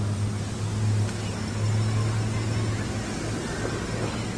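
Steady low rumble of city road traffic, with a continuous low engine hum.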